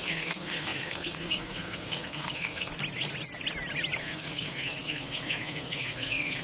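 Many young quail peeping over one another in short rising and falling chirps, over a steady high insect chorus. Three brief louder bursts stand out, about three and a half seconds apart.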